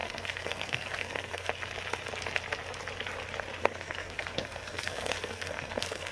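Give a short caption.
Sliced onions frying in oil in a hot cast-iron cauldron over a wood fire: a steady sizzle with many small scattered crackles.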